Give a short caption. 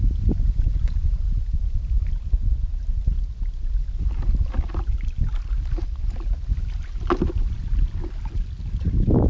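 Wind buffeting an outdoor camera microphone in a steady low rumble, with scattered small clicks and rustles of handling.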